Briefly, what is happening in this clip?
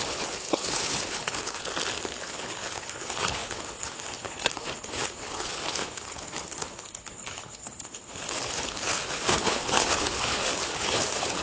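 Thin plastic courier mailer bag crinkling and rustling as it is handled and pulled open.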